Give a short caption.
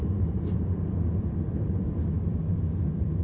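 Driver's-cab running noise of a Škoda RegioPanter electric multiple unit under way.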